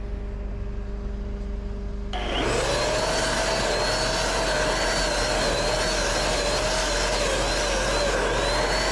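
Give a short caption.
Handheld electric paint sprayer (Penkiya-kun) running with a steady whine whose pitch dips and recovers again and again while paint is sprayed.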